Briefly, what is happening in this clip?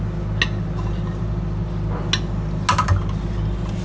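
Scattered light clicks and taps of kitchen utensils against a metal baking tray and bowl as custard is poured in, about five in all.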